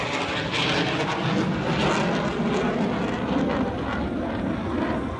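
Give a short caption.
Jet noise from an F-35 Lightning II's single F135 afterburning turbofan as the fighter flies its display over the airfield. It is loud and steady, a continuous rushing roar with no clear pitch.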